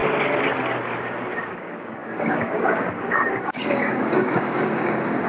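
2018 Sea-Doo GTX Limited personal watercraft running under way on open water, a steady engine hum mixed with rushing water and spray, with a brief break about three and a half seconds in.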